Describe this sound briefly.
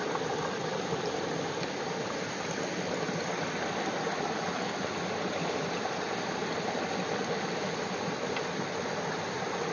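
Shallow rocky stream running and splashing over stones.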